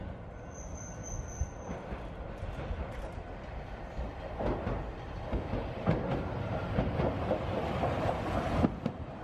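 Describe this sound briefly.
Hankai Tramway Mo 601-type tram running close by.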